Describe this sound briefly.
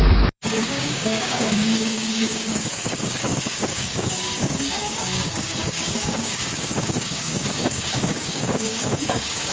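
Gas welding torch flame hissing steadily as it heats an aluminium crankcase for welding with filler rod.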